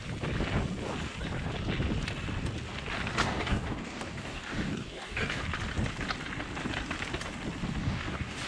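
Wind buffeting an action camera's microphone as a mountain bike rolls fast down a dirt forest trail, with the rumble of tyres on the ground and frequent clicks and knocks from the bike jolting over bumps.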